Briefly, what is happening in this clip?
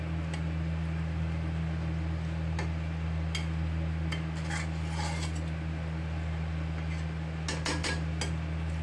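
A perforated metal spatula stirring a creamy curry in a metal kadhai, with scattered clinks and scrapes of metal on the pan.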